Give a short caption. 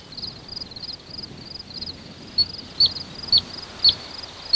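Wild grassland ambience: an insect chirping in a steady, even rhythm throughout.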